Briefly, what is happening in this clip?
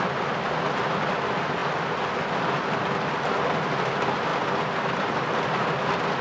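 Steady rain, an even hiss with no gaps.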